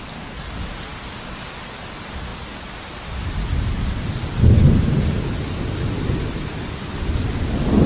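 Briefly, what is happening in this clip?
Steady pouring rain with rolling thunder.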